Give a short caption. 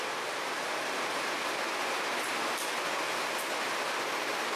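Steady, even hiss of classroom room noise, with a few faint ticks.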